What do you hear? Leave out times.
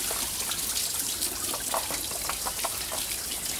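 Water wheel turning.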